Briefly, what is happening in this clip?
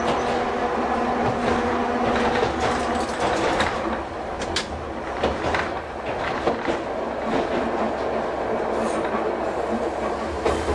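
Hankai Tramway Mo161-type tram running, heard from inside the car. Its nose-suspended traction motors and gears give a steady whine, and the wheels click over rail joints.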